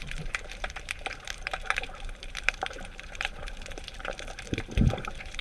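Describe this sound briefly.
Underwater ambience heard through a camera housing: a steady fine crackling.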